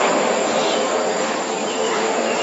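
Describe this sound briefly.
Insects buzzing steadily at a high pitch.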